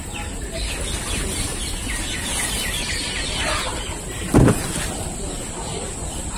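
Birds chirping, with a run of quick falling calls in the first half, over a steady high-pitched hiss. One sharp knock comes about four seconds in and is the loudest sound.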